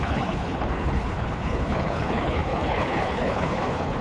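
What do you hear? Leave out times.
A Seibu 001 series Laview limited express electric train passing close by a station platform at speed.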